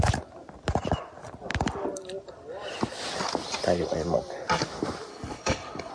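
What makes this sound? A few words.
footsteps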